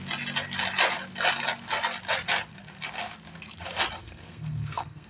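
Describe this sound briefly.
Dry instant-noodle block being crushed by hand inside its plastic packet: a dense run of crinkling and crackling that comes in bursts with short pauses.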